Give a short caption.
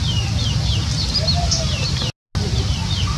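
Birds chirping again and again in short, high, falling chirps over a steady low hum.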